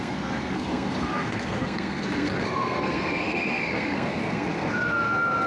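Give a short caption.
Airliner cabin noise.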